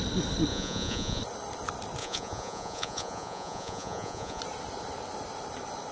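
A low rumble for the first second and a half, then a steady hiss from a canister camp stove burning under a pot of crab. Over the hiss come a few sharp clicks as crab shell is cracked and eaten.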